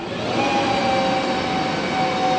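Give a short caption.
Electric VNA warehouse truck lowering its raised cab and forks down the mast.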